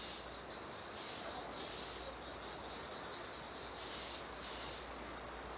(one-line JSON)
{"title": "Koh Bulon Lae, Thailand - drone log 05/03/2013", "date": "2013-03-05 12:51:00", "description": "cicadas around noon, Koh Bulone\n(zoom h2, binaural)", "latitude": "6.83", "longitude": "99.54", "altitude": "35", "timezone": "Asia/Bangkok"}